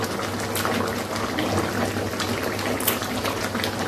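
Thick chicken masala gravy simmering in a kadai on a gas burner, bubbling steadily with scattered small pops.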